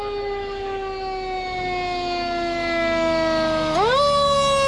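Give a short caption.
Fire engine siren wailing as the truck approaches and passes.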